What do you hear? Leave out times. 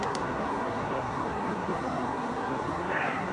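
Steady rushing outdoor background noise, with a few short bird calls.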